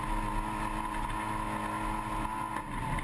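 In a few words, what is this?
UTV engine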